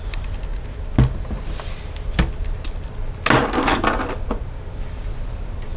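Handling noise as the camera and laptop are moved: two single clicks, then a louder knock with a short rustle about three and a half seconds in, over a low steady hum.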